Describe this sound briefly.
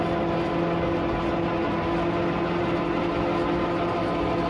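John Deere tractor driving an Agola rotary tiller through dry soil: a steady drone of the engine, driveline and spinning rotor with a few humming tones, over the rush of soil being churned.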